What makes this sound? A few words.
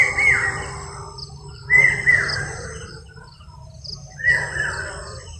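bird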